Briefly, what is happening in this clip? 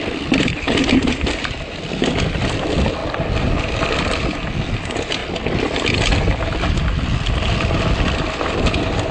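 Mountain bike riding fast down a dirt and rocky singletrack: tyres crunching over dirt and stones and the bike rattling over bumps, with a steady low rumble of wind on the microphone.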